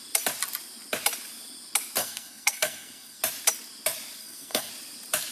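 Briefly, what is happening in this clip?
Bamboo being chopped with a blade.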